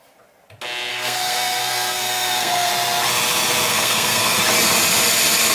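Makita 18V cordless drill running steadily, its bit boring a hole into the wooden top of a TV stand. The motor starts about half a second in and gets louder about four and a half seconds in.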